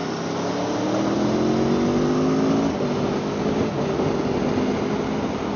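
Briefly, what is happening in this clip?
Aprilia Tuono V4 1100's V4 engine pulling hard out of a bend.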